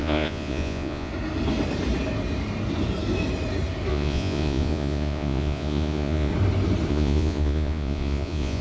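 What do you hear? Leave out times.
Norfolk Southern freight train of autorack cars rolling past at speed, a steady rumble of wheels on the rails with a thin steady tone above it.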